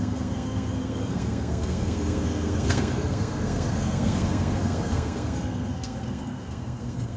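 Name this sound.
bus engine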